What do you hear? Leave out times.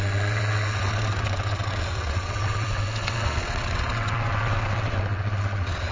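Engine of a Praga Baby single-seater racing car running hard at speed, heard from on board.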